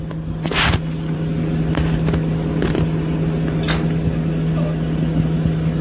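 A steady low hum in the room, with a few light taps and clicks scattered through it, the sharpest about two seconds in.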